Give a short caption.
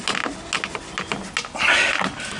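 Orange rubber LPG hose being pushed and twisted onto a barbecue's brass hose-tail fitting by hand: scattered sharp clicks and short rubbing sounds from the hose, fitting and loosened Jubilee clip.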